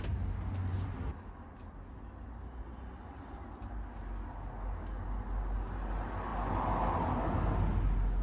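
Road traffic rumbling outside, with one vehicle passing: its noise swells in the second half and peaks about seven and a half seconds in.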